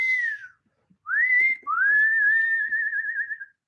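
A man whistling through his lips in three phrases: a short falling note, a quick rising note, then a long held note that wavers more and more towards its end.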